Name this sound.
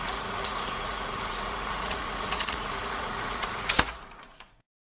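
machine hum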